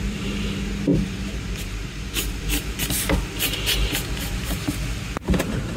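Colored pencil scratching across paper in short sketching strokes, with one light knock about a second in that is the loudest sound.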